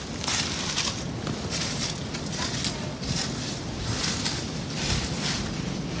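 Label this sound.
footsteps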